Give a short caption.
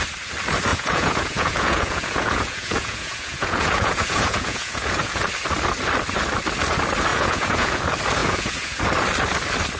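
Wind rushing over the microphone of a boat under way, mixed with the noise of the motor and water running past the hull.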